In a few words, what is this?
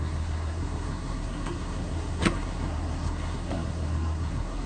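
vehicle engine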